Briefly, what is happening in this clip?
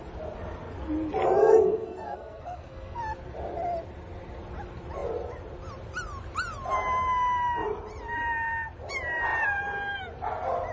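Pinscher puppy crying for its missing mother.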